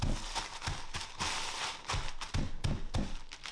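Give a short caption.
Sour cream and onion potato chips being crushed by hand inside a sealed plastic zip-top bag on a countertop: crinkling plastic and crunching chips, with a string of uneven thumps as the palms press and pat the bag down.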